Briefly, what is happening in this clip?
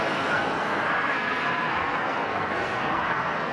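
Jet airliner engines running: a steady rushing noise.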